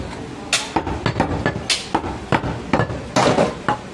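Irregular, sharp knocks of a large butcher's knife striking a wooden log chopping block as goat meat is cut, a few a second, with a quick flurry of them about three and a half seconds in.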